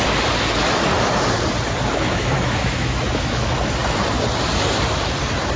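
Small waves washing up onto a sandy beach in a steady wash of surf, swelling briefly about half a second in.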